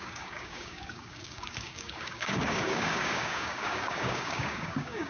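Swimming pool water splashing: faint lapping at first, then a sudden loud splash about two and a half seconds in, with the water churning and settling for a few seconds after.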